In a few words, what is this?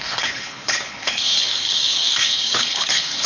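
hand tool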